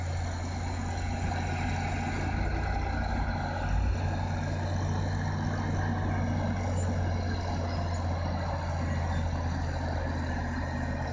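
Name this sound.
bulldozer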